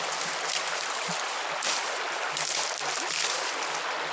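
Dry dogbane stalks and grass rustling and crackling as a stalk is harvested by hand, with several short, crisp snaps, the loudest about three seconds in. A steady hiss runs underneath.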